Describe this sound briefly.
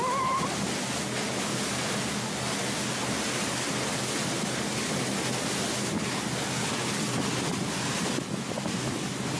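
Wind buffeting the microphone over the rush of water from a motor cruiser under way, with a steady low engine drone underneath.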